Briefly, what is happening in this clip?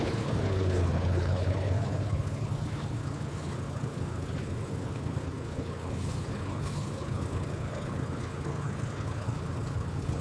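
An engine running steadily with a low hum.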